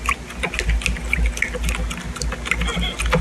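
A plastic spoon stirring a thin glue-and-water mix in a bowl, knocking and scraping against the bowl's side in light, irregular clicks, a few a second.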